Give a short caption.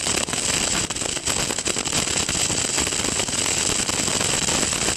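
Caterham Seven Academy race car's engine running hard under racing load, heard from an onboard camera on the open car, mixed with wind noise.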